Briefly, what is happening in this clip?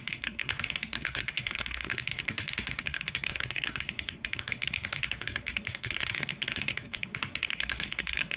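Fast, continuous typing on a Mode Envoy 65% mechanical keyboard with Keebzncables Ice Kachang tactile switches, a POM plate, a polycarbonate case, no foam and GMK Blot keycaps: a dense run of key clacks.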